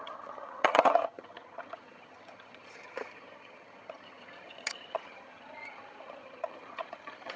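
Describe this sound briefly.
Skateboards on concrete: scattered sharp clacks and knocks of boards and wheels over a low background hiss.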